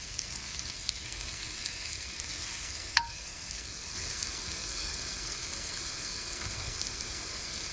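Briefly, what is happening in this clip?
Shrimp and vegetables sizzling steadily as they fry in a cast-iron skillet, with a metal spatula clinking and scraping against the pan now and then as they are stirred.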